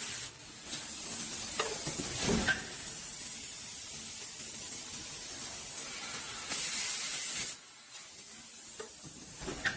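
Hot forging press line running: a steady hiss with two loud bursts of spraying hiss about a second long, one at the start and one about six and a half seconds in, and a few short metal clanks in between.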